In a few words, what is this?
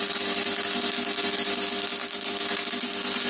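arc welder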